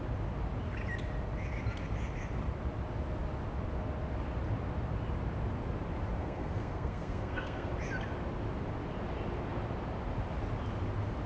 臺北機廠, Taiwan - Birdsong
Factory in this area in the future will be demolished, Disused railway factory
Zoom H2n MS + XY
26 September 2014, ~15:00